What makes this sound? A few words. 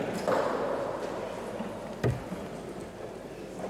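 darts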